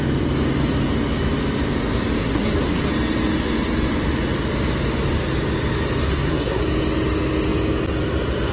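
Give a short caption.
New Holland combine harvester running steadily with a continuous engine and machinery drone.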